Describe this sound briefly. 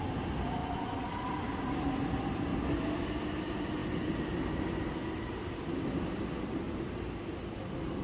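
Seoul Subway Line 5 electric train pulling away from the platform.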